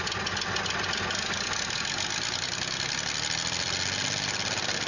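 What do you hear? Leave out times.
Chrysler industrial 218 flathead six in a Worthington tractor running steadily at idle, just started for the first time in decades with oil in its cylinders, and clearing up and running better.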